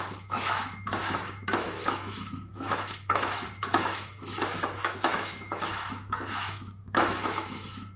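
Dry chana dal and urad dal rattling and scraping against a nonstick frying pan as a spatula stirs them, about two strokes a second, while the lentils are dry-roasted. A steady low hum runs underneath.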